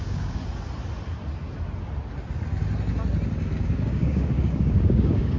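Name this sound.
car traffic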